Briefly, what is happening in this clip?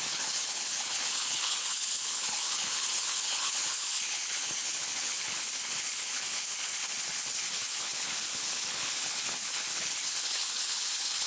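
Angle grinder running with its disc pressed against a forged spade blade, grinding the steel.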